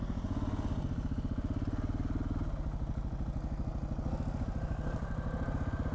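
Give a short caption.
Single-cylinder trail motorcycle engine running as the bike rides through mud ruts, revs rising and falling with the throttle.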